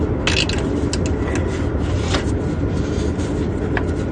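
Scattered light clicks and rubbing from a hand tool and gloved hands working the serpentine belt onto its pulleys, over a faint low hum.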